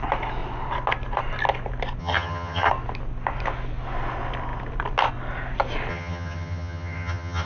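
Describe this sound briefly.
AA batteries being taken out of and pressed into the toy's plastic battery compartment: two runs of sharp clicks against the springs and plastic.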